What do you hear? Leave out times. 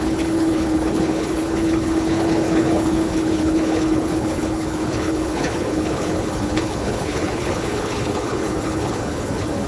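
Miniature-gauge train pushing a Russell snowplow through deep snow: a steady rush of snow pouring over and off the plow blade, with the train's running and wheel noise and a continuous mechanical hum underneath.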